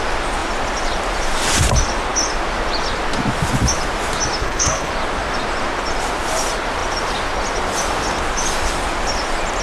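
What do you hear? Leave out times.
Steady outdoor ambience, an even rushing hiss, with faint short high chirps now and then.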